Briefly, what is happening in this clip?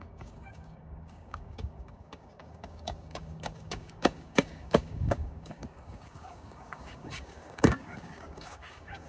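Running footsteps on a concrete path: a scatter of sharp taps.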